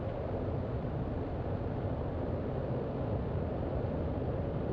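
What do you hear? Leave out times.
Steady in-flight cabin noise of a Cessna 208 Grand Caravan: its Pratt & Whitney PT6A turboprop and propeller running as an even low rumble.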